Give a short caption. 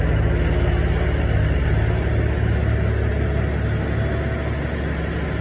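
Skid-steer loader's engine running steadily as it works with its pallet forks, the loudness swelling and easing a little as it moves.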